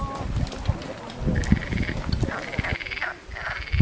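Frogs calling in pulsed, buzzing trills, three calls in the second half, over low thumps like footsteps on a dirt track.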